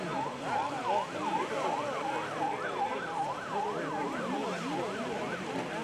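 Siren of a police convoy vehicle with a flashing light bar, a fast yelp rising and falling about two and a half times a second, with crowd voices underneath.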